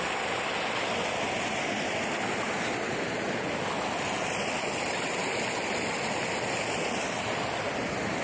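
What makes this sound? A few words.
flowing water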